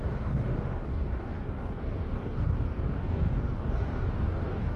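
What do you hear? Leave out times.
Steady low outdoor rumble, with wind buffeting the microphone.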